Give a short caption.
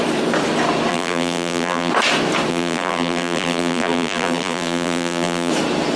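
Electrical tape being pulled off the roll and wrapped around a soldered wire splice: scattered short rasps and clicks over a steady low room hum.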